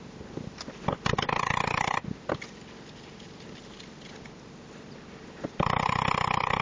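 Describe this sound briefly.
Rough scraping and grinding as match-head powder is scraped and packed into a brass padlock's keyhole, in three bouts.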